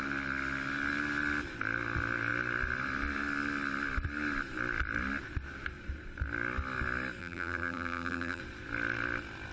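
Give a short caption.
Youth racing quad's engine heard from onboard, revving up and easing off again and again as the rider works the throttle and shifts.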